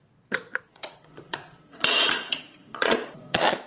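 A metal guitar-pedal enclosure being handled by hand: a run of sharp clicks and knocks, with a longer scraping rattle near the middle and another near the end.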